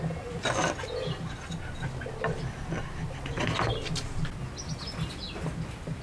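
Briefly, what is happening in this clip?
Hardwood joint blocks knocking and clacking as they are set down and shifted on a wooden workbench.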